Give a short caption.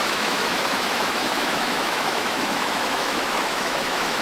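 Steady rush of cascading mountain water.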